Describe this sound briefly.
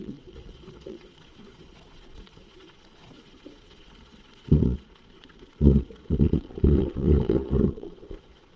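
Underwater churning water and bubbles heard through an action camera's waterproof housing: a steady hiss broken by several runs of uneven low rumbling bursts.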